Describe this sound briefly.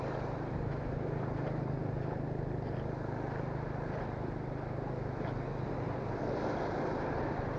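Wind buffeting the camera microphone over small waves washing up on a sandy beach, with a steady low hum underneath.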